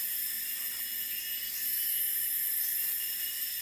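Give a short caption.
Chorus of forest insects: a steady high-pitched whine and a layer of repeated pulsing chirrs.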